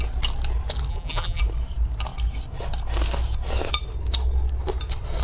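Wooden chopsticks clicking and scraping against a ceramic bowl as rice is scooped, with close-miked chewing, over a steady low hum.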